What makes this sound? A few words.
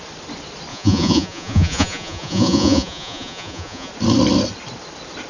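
dog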